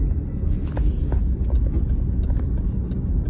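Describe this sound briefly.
Steady low rumble of a car driving, heard from inside the cabin: engine and tyre noise on the road, with a scattering of light ticks.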